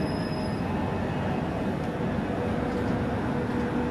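Southern Class 377 electric multiple unit running into the platform, a steady rumble and hiss with a faint whine coming in during the second half.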